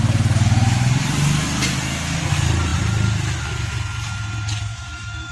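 Honda Supra X 125's single-cylinder four-stroke engine running as the moped pulls away and rides off, its note fading steadily into the distance. The engine has its compression back after the camshaft decompressor and valves were renewed.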